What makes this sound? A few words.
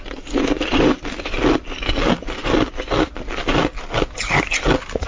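ice chewing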